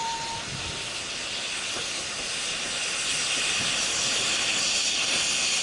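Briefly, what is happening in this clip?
Steam hiss from an LMS 'Jinty' 0-6-0 tank engine working a train of coaches, building as it comes near and loudest as it passes beneath.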